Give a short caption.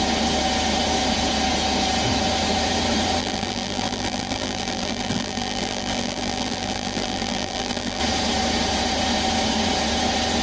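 Small CNC lathe running, its spindle turning as the tool cuts a profile on a plastic bar: a steady machine hum with a constant high whine.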